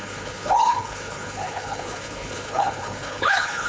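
A woman letting out short squeals of laughter, four cries that each leap up in pitch and then hold for a moment, as fish nibble her feet in a fish-spa tank.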